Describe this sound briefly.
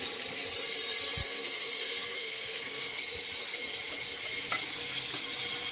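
A newly fitted brass ballcock (float valve) with a blue plastic float, running full bore as mains water rushes through it into the toilet cistern.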